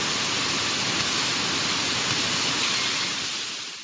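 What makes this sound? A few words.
static noise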